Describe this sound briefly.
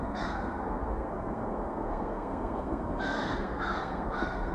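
Crows cawing.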